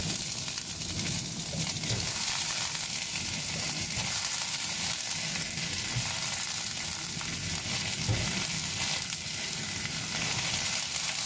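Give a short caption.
Okra pods stir-frying in hot oil in a nonstick wok.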